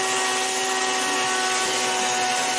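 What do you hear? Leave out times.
Shop vacuum running with a steady whine as its hose nozzle sucks old battery-corrosion debris out of a car's battery well.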